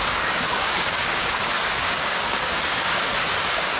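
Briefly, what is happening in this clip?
Mountain stream water running steadily over rock slabs and small cascades.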